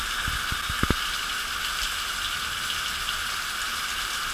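Heavy rain falling steadily, a constant hiss of rain, with a few faint taps about a second in.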